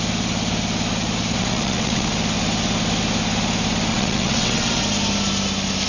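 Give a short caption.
Circular sawmill running, its big blade sawing through a log as the carriage feeds it, over the steady drone of the mill's drive.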